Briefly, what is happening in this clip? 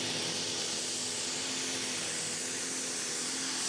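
John Deere pro stock pulling tractor's turbocharged diesel running flat out while dragging the sled.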